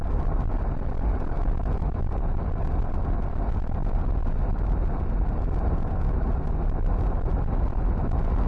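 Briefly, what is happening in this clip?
Car driving along at a steady speed: a loud, even rumble of road and wind noise on the microphone.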